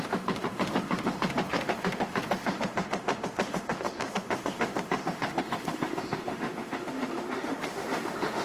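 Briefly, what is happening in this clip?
Stuart 5A model steam engine running under steam.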